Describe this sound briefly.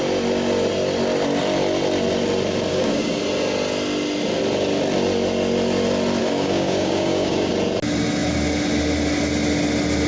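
Electric workshop grinding machines and motors running with a steady hum and whir; the sound changes abruptly a few times.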